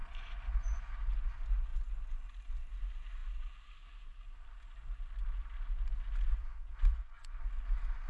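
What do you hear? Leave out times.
Mountain bike running fast down a loose gravel trail, tyres crunching and the bike rattling, with heavy wind rumble on the helmet-mounted action camera.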